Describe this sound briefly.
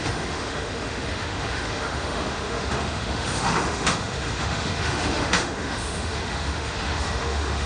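A long freight train of autorack cars rolling past close by, its steel wheels making a steady rumble on the rails.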